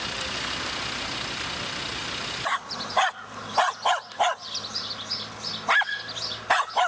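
A steady rushing noise, then, about two and a half seconds in, dogs barking in short, sharp yaps, many in quick succession.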